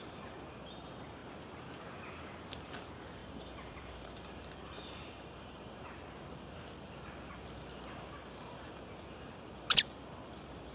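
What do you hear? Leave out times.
Birds chirping faintly over steady background hiss.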